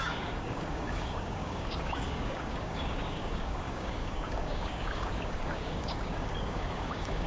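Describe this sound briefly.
Steady low rush of river water.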